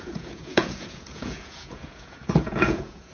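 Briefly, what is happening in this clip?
Cardboard shipping box being handled and slid about on a tabletop: scattered light scrapes, rustles and knocks.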